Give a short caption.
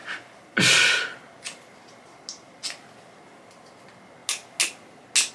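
Small ferrocerium-rod fire starter being struck over and over: irregular short scrapes and clicks of the striker on the rod.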